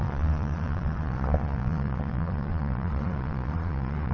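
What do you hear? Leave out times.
Distant highway traffic: a steady, even rush of tyres and engines, heaviest in the low end.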